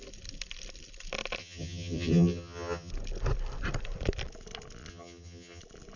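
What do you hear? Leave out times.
Water sloshing and bubbling against an underwater camera housing.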